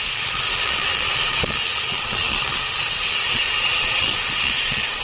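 BAe 146 jet airliner's Lycoming ALF 502 turbofans running at idle on the ground: a steady high-pitched whine over a dense rush, with an uneven low rumble underneath.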